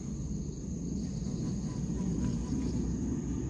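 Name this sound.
bee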